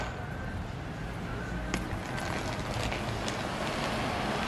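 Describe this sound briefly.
City street traffic and rushing noise heard from a moving bicycle.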